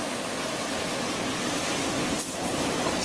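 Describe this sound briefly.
Ocean surf breaking at the mouth of a lava sea cave, heard from inside the cave as a steady, unbroken rush.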